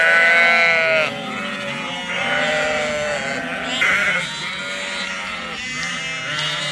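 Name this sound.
sheep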